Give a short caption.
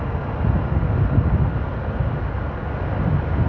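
Motorcycle riding along an expressway: steady engine and road noise under heavy, gusting wind buffeting on the microphone.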